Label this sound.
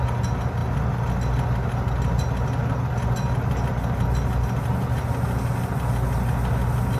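metal lathe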